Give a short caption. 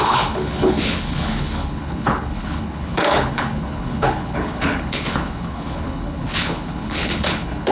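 Cutter head of a sliding paper trimmer scraping along its rail as it cuts notebook cover card, in several strokes.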